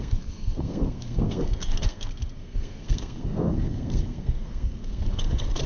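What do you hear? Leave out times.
Mountain bike riding over a rough dirt trail: a steady low rumble from the tyres and frame, with many short clicks and rattles from the bike scattered throughout.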